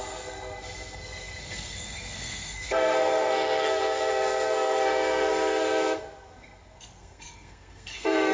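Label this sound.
train horn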